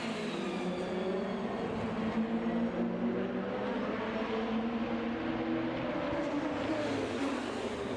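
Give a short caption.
DTM touring cars' 2.0-litre turbocharged four-cylinder engines racing past, the engine pitch climbing and dropping again and again as they accelerate and slow, often more than one car at a time.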